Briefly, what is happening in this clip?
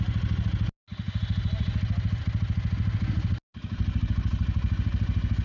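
TVS Ronin 225's single-cylinder engine idling steadily through its exhaust.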